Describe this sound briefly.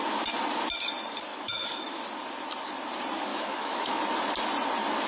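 A metal spoon and fork clinking and scraping on a plate of rice: about ten scattered sharp clinks, a few ringing briefly, over a steady background hiss.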